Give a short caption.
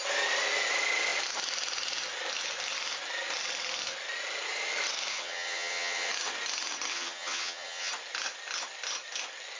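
Vevor electric demolition jack hammer with a clay spade chisel hammering into packed soil and rubble. It runs in long stretches with short pauses and restarts.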